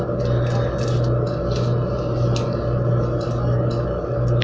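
Steady low hum of the hall's room tone, with a few faint scattered clicks and no clear speech.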